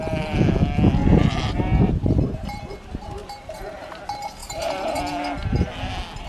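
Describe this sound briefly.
A large flock of sheep bleating as it passes, with many overlapping calls at different pitches.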